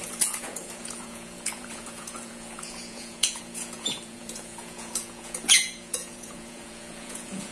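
Spoon clinking and scraping against a ceramic bowl and plate during a meal, with scattered sharp clicks, the loudest about five and a half seconds in, over a steady hum.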